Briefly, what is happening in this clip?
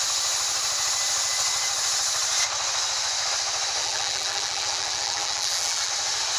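Sawmill vertical band saw running and cutting lengthwise through a thick timber board: a loud, steady hissing whine of the blade in the wood.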